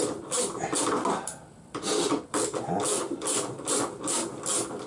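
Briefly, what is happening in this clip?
Hand ratchet working Torx bolts loose on a motorcycle's tank panel.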